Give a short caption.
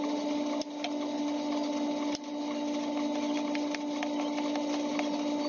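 Knife slicing mango on a wooden cutting board, giving scattered light taps and cuts, over a steady electric hum.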